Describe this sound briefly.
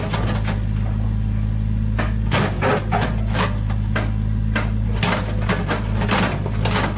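Mini crawler excavator's engine running steadily while its bucket digs.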